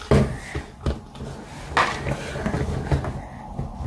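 A plastic Hatchimals Pixies toy egg being pressed and worked open by hand: two sharp plastic clicks about a second and a half apart, with light handling and rattling in between.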